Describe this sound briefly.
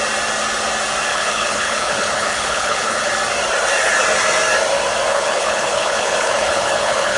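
Handheld hair dryer blowing steadily.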